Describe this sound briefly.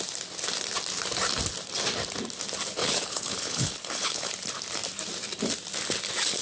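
Thin plastic packaging crinkling and rustling continuously with many small crackles as hands work a clear plastic sleeve around a rolled diamond-painting canvas and small zip bags.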